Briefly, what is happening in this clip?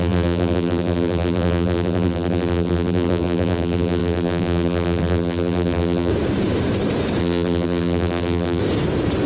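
Steel coal hopper cars rolling past at speed, wheels clattering steadily over the rail joints with a constant heavy rumble.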